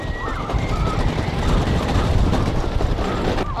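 Viper wooden roller coaster's train running along the track, heard from on board: a continuous loud rumble and rapid clatter of the wheels on the rails.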